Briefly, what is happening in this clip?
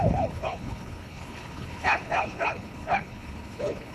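A dog barking in short yaps, in two bunches of three or four.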